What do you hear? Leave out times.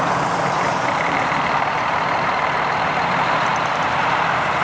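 Diesel coach driving past on a snow-covered road: engine running with steady tyre and road noise.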